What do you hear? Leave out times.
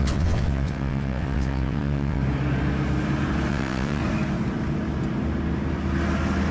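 Car engine running steadily under road noise, heard from inside the cabin as the vehicle drives along.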